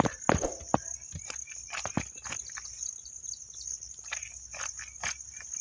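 Fish scales being scraped off against a curved cutting blade: irregular short rasps and clicks as the fish is drawn over the edge. A steady high-pitched buzz of insects runs underneath.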